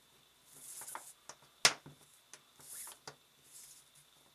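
Paracord swishing and rustling as a strand is pulled through a woven bracelet, in a few soft strokes. There is one sharp click about two seconds in and a few lighter ticks.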